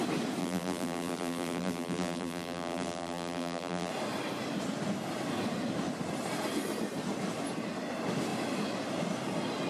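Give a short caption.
Florida East Coast Railway freight train's intermodal cars rolling past close by: a steady, loud rumble of steel wheels on rail, with faint irregular ticks.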